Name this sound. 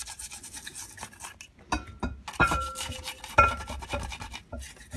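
scrubbing brush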